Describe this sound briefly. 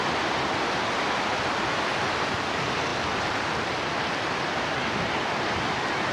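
Ocean surf breaking and washing through the shallows: a steady rushing hiss.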